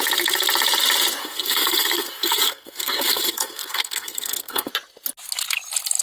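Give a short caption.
An old sewing machine stitching cloth in short, stop-start runs, with the fabric rustling and scraping as it is fed and turned under the presser foot.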